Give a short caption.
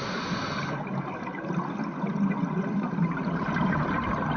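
Scuba regulator breathing recorded underwater.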